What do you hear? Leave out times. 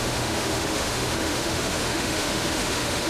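Hardinge HLV-H tool-room lathe running with a steady whirring hum.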